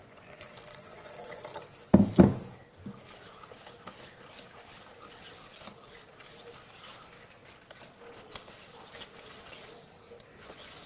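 Wire whisk stirring and scraping around a stainless steel bowl of batter as added water is worked in to thin it, with light metallic clinking. Two sharp knocks about two seconds in are the loudest sounds.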